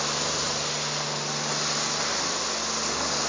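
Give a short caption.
Pressure washer running steadily, its pump giving a low hum under the loud hiss of snow foam spraying from a foam lance onto a car.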